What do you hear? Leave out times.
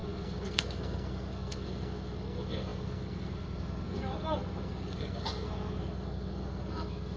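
A fishing boat's engine running steadily at low revs.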